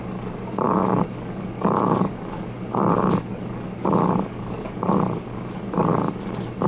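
A domestic cat purring, the purr swelling about once a second with each breath, as it is content under a hand stroking its head.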